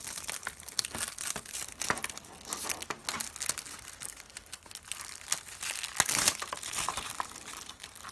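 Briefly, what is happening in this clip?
Clear plastic shrink-wrap crinkling and tearing as it is peeled by hand off a plastic Blu-ray case, with a few sharp clicks.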